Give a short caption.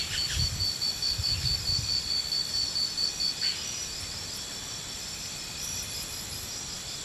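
Insects trilling.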